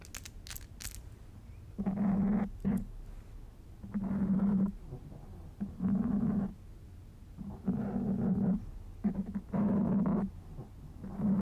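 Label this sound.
fingernails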